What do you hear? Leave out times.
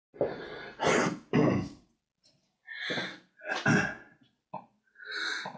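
A string of short, irregular scrapes and rustles as a knife trims bark and wood at the cut top of a Japanese maple trunk.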